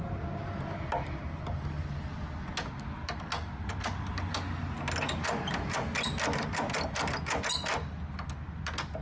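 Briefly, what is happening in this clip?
Metal clicks and clacks of a screwdriver and the parts of an old Weiser key-in-knob handleset being worked as the lock is refitted to a door. Scattered single clicks, with two dense runs of rapid clicking.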